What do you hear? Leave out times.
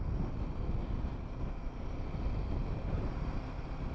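Riding noise of a Royal Enfield Himalayan 450 at road speed: its single-cylinder engine running steadily under heavy wind rush on the microphone.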